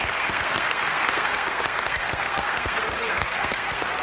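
A large audience applauding steadily in a standing ovation, with a few voices calling out in the crowd.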